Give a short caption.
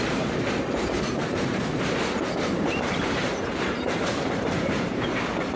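HO-scale model train running on the layout's track.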